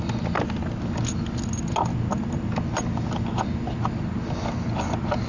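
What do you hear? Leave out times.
Scattered small metallic clicks and rattles of a coax cable connector being handled and screwed onto a coaxial surge arrestor, over a steady low hum.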